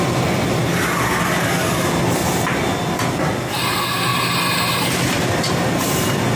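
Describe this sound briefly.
Haas VF-2SS CNC vertical machining center running.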